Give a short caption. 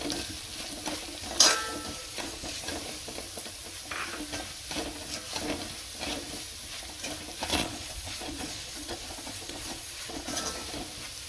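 Spoon stirring and scraping shallots, coconut bits and spice powders as they roast in oil in a pan, over a low sizzle: the masala being fried until fragrant.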